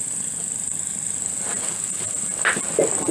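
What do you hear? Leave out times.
Small homemade copper-boiler steam engines running with a steady high-pitched hiss.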